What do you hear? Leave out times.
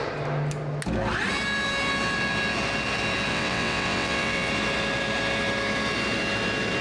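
Atlas Copco GX11 FF rotary screw air compressor starting up.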